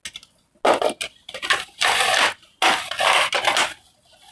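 Plastic toy RC cars and their remote being handled on a hard floor: a run of short scrapes and clatters for about three seconds, then another burst near the end.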